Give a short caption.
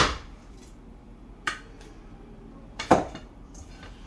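A handful of sharp knocks of hard objects striking, irregularly spaced.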